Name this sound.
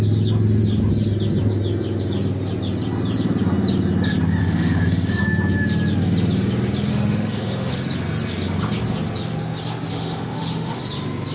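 chicken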